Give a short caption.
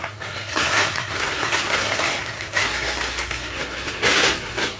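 Crinkling and rustling from something being handled by hand.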